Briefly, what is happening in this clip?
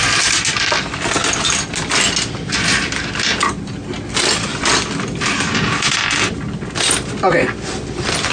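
Small metal screws and fittings clinking as they are gathered by hand and dropped into a clear plastic hardware bag, which crinkles as it is handled. The clinks come as many short, irregular clicks, with stretches of crackling from the bag.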